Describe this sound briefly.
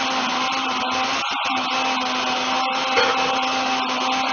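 Countertop electric blender motor running steadily, blending boiled passion fruit, peel and seeds, in water. A few light knocks sound now and then.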